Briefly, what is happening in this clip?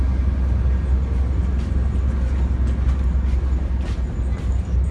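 Steady low rumble aboard a passenger ferry under way: the ship's engine noise mixed with wind on the open deck, with a few faint clicks.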